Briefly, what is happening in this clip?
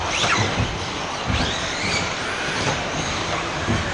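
Several 1/10 scale electric RC buggies racing, their motors whining in overlapping pitches that rise and fall as the cars accelerate and brake, over a steady hiss of tyres and hall noise, with a few soft knocks.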